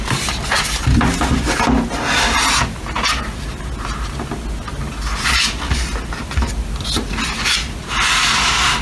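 Cardboard DVD packaging being handled and folded open: card panels sliding and rubbing against each other and the fingers, in several short swishes, with a few soft knocks, the loudest about one to two seconds in.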